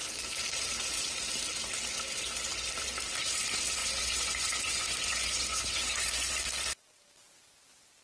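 Food frying in hot oil in a pan: a steady crackling sizzle that cuts off suddenly about six and a half seconds in.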